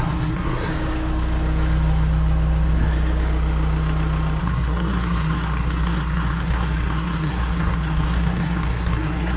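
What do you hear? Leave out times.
Hino rollback tow truck's diesel engine idling steadily, a constant low hum.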